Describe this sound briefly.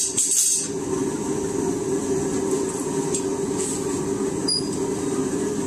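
Metal tools clinking against a hot railroad spike and a steel bench vise while the spike's handle is twisted.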